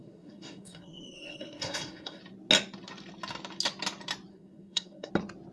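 Clicks, clatters and knocks of a dish and plastic containers being handled and set down on a glass tabletop, the sharpest knock about two and a half seconds in, over a steady low hum.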